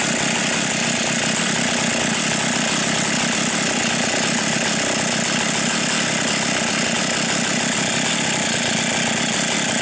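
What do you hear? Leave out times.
A two-stroke chainsaw engine running steadily.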